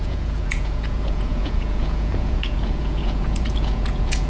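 Close-miked chewing of a mouthful of spicy papaya salad, with scattered short wet crunches and mouth clicks over a steady low hum.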